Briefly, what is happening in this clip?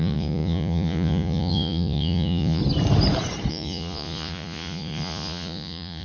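Small songbirds singing, with runs of short, quickly repeated chirps, over a low rumble that comes and goes.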